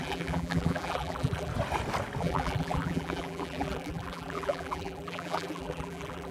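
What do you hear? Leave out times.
Wind buffeting the microphone over small waves lapping at a sandy shore, with irregular splashes as someone wades into shallow water.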